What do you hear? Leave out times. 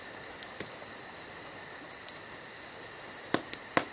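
Crackling fire.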